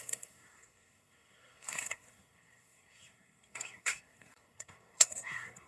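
A metal spoon spreading chutney on an egg paratha and being set back in a chutney bowl: a few short soft scrapes, and a sharp clink a little past five seconds in.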